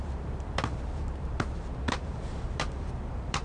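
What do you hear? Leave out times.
Footsteps of two men on a hard hallway floor.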